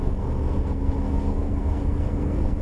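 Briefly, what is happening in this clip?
Maserati Khamsin's 4.9-litre V8 running under way at a steady cruise, its pitch rising and falling gently with road speed, under a heavy low rumble of wind and road noise on a camera mounted outside on the car's flank.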